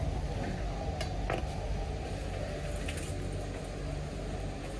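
A knife cutting a roasted ham on a plastic cutting board, with a few sharp clicks, the loudest about one and a half seconds in, over a steady low background rumble.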